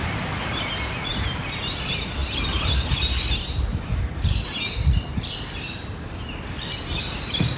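Birds chirping in repeated short clusters of high calls, over a steady low rumble of outdoor background noise.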